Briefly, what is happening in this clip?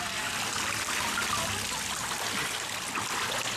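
Wading footsteps sloshing and splashing through shin-deep floodwater, uneven and continuous.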